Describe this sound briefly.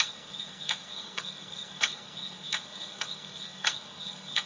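Crickets chirping in a steady, high, pulsing trill, over a low hum.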